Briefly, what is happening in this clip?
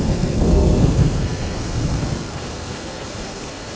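A steady rushing noise that fades in.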